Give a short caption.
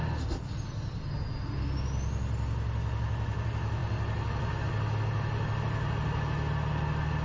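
Cummins ISX diesel of a 2008 Kenworth W900L running under load, heard from inside the cab as a steady low drone. A high turbo whistle climbs and holds.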